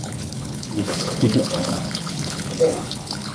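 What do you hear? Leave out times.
Steady sound of running water, with faint voices now and then.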